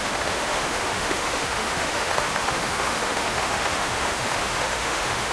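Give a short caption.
Steady rain pattering on an umbrella canopy.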